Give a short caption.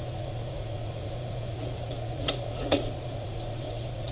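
A handful of sharp, irregular computer mouse clicks over a steady low hum.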